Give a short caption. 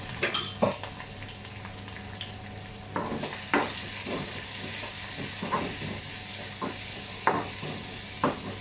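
Sliced onions and dried red chillies sizzling in oil in a kadai, with a steady high hiss, while a metal spoon stirs them, scraping and tapping against the pan.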